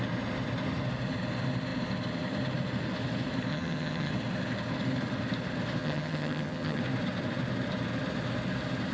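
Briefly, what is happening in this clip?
Bizon Z056 combine harvester running as it harvests, a steady drone of its diesel engine and threshing machinery.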